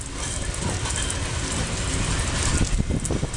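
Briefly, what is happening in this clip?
Freight train of Pertamina fuel tank wagons rolling past: a steady low rumble with a few short knocks from the wagons on the rails.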